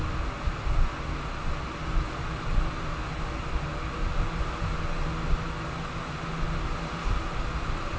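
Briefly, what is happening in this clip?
Steady background noise with no speech: a low rumble under a hiss, with a faint steady hum.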